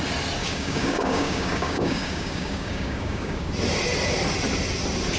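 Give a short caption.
A woman in labour breathing heavily through a contraction.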